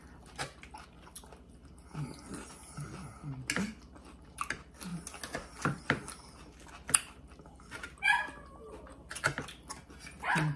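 A dog barking and whining in short bursts several times, one wavering whine about eight and a half seconds in, over crunching and the sharp clicks of a fork on a plate as someone eats salad.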